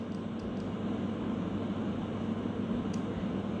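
Fan of a homemade workshop air-filtration box running steadily, drawing air through its filters: an even whoosh of air with a low hum.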